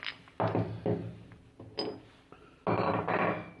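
Metal parts of a scooter's front variator clinking and knocking as the pulley and its roller weights are handled and set down on a wooden table. One sharp ringing clink comes about halfway, and a longer, louder rattle about three seconds in.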